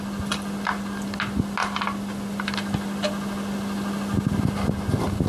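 Metal clicks and taps as a compression gauge's hose fitting is handled and screwed by hand into a spark-plug hole, with a rapid rattle of small clicks and knocks from about four and a half seconds in. A steady hum runs underneath.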